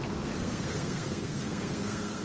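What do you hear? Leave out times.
Sikorsky VH-3D Sea King helicopter hovering low nearby, its rotor and turbine engines running loud and steady.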